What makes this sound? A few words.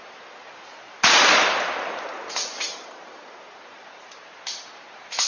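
gunshot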